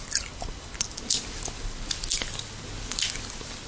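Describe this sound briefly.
Close-miked ASMR mouth sounds.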